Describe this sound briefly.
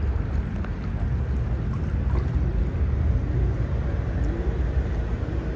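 Steady outdoor ambience of moving water over a low rumble.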